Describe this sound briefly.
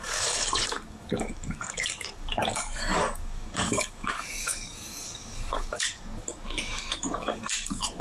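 Close-up wet mouth sounds of eating soft jelly candy: squelchy chewing and slurping, with sharp lip smacks and clicks scattered through.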